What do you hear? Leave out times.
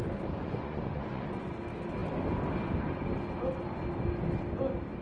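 Airbus A330 jet engines at landing-approach power: a steady rushing drone with a few faint steady tones, slowly fading as the airliner flares over the runway.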